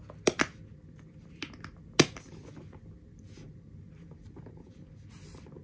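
Handling of a Louis Vuitton Papillon Trunk bag: a few sharp clicks and taps from its metal hardware. Two come close together about half a second in, and the loudest about two seconds in, over quiet room tone.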